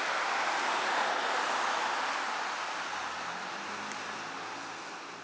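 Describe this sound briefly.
A car passing on the street.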